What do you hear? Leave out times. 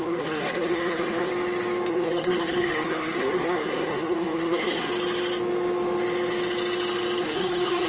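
Wood lathe running with a steady motor hum while a turning tool cuts a spinning wooden handle blank, the hissing rasp of the cut dropping out briefly a few times as the tool is eased off.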